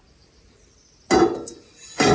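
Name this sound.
pouring water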